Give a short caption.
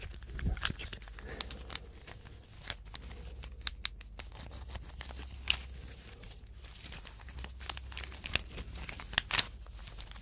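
Wooden snake puzzle made of small red and plain wooden blocks being twisted close to the microphones: irregular small clicks and knocks of wood on wood, with a few sharper clicks among them.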